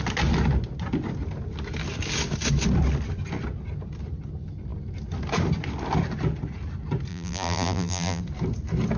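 Velcro straps being peeled off an ECMO oxygenator, giving several short ripping sounds, with the clatter of plastic tubing and fittings being handled in between.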